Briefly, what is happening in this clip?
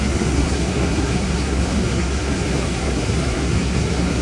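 Ford Fiesta idling at a standstill, heard from inside the cabin: a steady low engine hum with no change in pitch.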